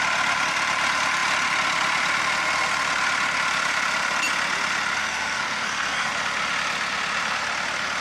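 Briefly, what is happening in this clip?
Massey Ferguson 375 tractor's diesel engine running steadily as it pulls a mounted plough through the soil.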